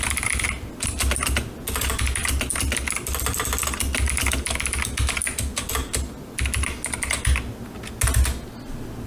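Typing on a computer keyboard: several fast runs of key clicks with short pauses between them. Two dull thumps near the end.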